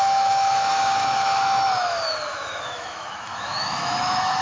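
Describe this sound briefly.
Handheld electric paint spray gun running with a steady high whine and a hiss of air while paint is sprayed onto a wheel rim.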